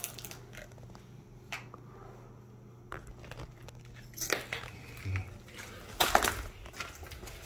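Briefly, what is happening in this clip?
Footsteps crunching and scraping over broken plaster and tile debris on a floor, in irregular cracks.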